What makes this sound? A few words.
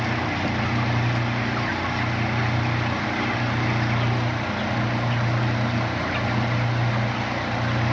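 chicken flock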